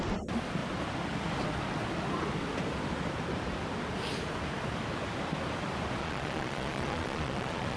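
Creek water rushing over rocks, a steady, even rush.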